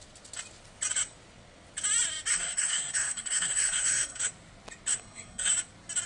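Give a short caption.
Squeaky rubber duck dog toy squeaking over and over in quick runs as a small terrier bites and chews it, with short pauses between runs.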